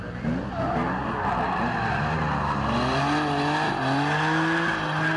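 Drift car sliding sideways: its engine revving hard, the pitch rising and falling again and again as the throttle is worked, over a steady screech of tyres spinning and sliding on the tarmac.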